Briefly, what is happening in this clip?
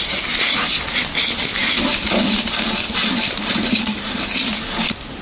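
Small flat-blade screwdriver turning a tiny slotted screw in a brass knife-handle end cap: a busy run of small scratchy clicks from the blade working in the slot and the metal parts being handled, with a few sharper knocks.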